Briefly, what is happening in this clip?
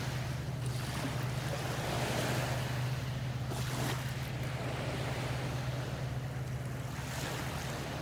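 Calm sea waves washing steadily, with a steady low hum underneath.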